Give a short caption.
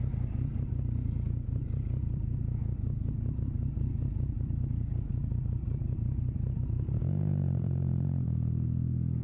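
Motorcycle engine at low speed with a low, uneven chug.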